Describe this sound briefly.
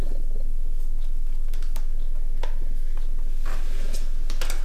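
Scattered light clicks and taps, like typing on a keyboard, over a loud steady low electrical hum.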